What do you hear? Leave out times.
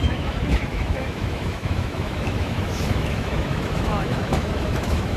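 Steady outdoor background noise with a deep rumble, of the kind wind on the microphone and traffic make.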